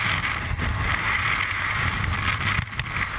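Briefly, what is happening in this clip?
Freefall wind rushing loudly and steadily past a skydiver's camera microphone.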